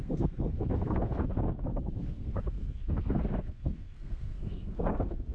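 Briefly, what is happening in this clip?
Wind buffeting the microphone.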